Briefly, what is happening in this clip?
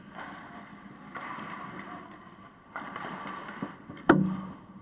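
Ice hockey play around the goal: skates scraping the ice and sticks clattering, with scattered sharp knocks.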